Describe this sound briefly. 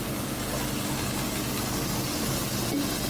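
Chicken and tinda (apple gourd) curry sizzling in the pan as water is poured in and stirred.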